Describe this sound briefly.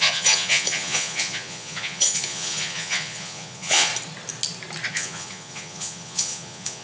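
Dog panting as it rubs its face and head against a dryer sheet on a tile floor, with scattered sharp scrapes and clicks of the sheet and claws on the tile.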